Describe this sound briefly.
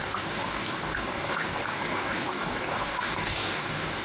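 Maida puris deep-frying in hot oil in an iron kadhai: a steady sizzle with scattered crackling pops as the dough bubbles.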